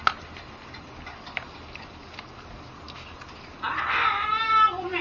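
Kibble clicking and rattling in a plastic treat-dispensing ball as a dog pushes it around with its nose. About four seconds in, a drawn-out whine from the dog that wavers and falls.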